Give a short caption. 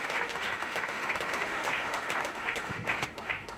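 Audience applauding.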